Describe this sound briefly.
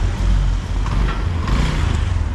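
Street traffic: a motor vehicle's low engine rumble.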